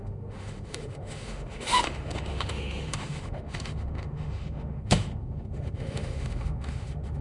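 Stationery being handled in a zippered fabric pencil pouch: rustling and light knocks of pens, scissors and a glue stick, with one sharp tap about four and a half seconds in, over a steady low hum.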